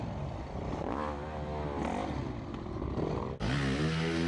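Dirt bike engines revving up and down under load, the pitch rising and falling with the throttle. About three and a half seconds in, the sound cuts abruptly to another dirt bike engine revving hard, which dips and then climbs again.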